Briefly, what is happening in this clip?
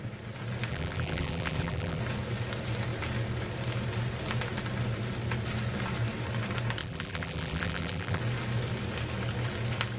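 Smoked duck, onion and kimchi sizzling as they stir-fry in a hot frying pan, with a silicone spatula stirring and scraping through them.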